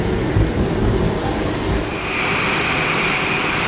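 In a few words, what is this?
jet airliner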